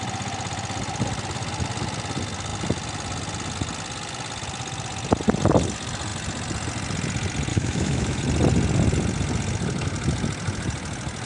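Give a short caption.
Motorcycle engine running with a steady rapid pulse.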